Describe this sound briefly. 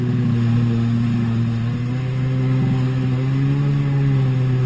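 Yamaha WaveBlaster 701 jet ski's two-stroke twin engine running at speed.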